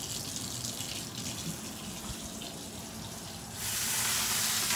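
Water running from a kitchen tap in a steady hiss, turned up suddenly louder about four seconds in.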